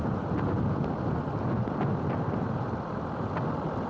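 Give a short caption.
Wind rushing over the microphone of a camera mounted on the roof of a moving camper van, a loud steady rumbling rush mixed with road noise from the vehicle. There are a few brief sharper knocks or gusts along the way.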